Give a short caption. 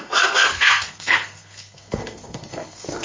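Pinscher puppies barking and yapping in play.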